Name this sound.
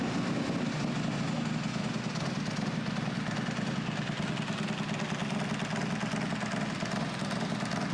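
motorcycle engine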